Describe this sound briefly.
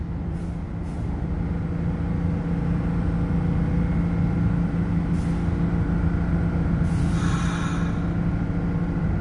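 New York City subway train at a station platform: a steady low hum over a rumble, with a few short hisses of air.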